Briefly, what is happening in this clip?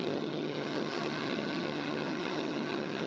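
Boeing 747-8F's four GE GEnx-2B turbofans running at low power as the freighter taxis.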